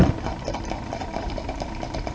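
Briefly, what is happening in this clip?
Hooves of a group of Icelandic horses clip-clopping on wet asphalt, a dense, overlapping patter of many hoofbeats.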